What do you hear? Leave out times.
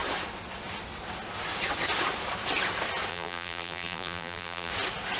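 A stiff, shiny checked overskirt rustling as it is shaken out and wrapped around the hips, in an irregular run of rustles.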